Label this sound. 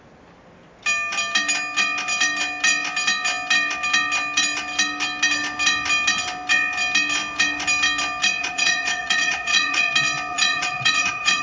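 crossing bell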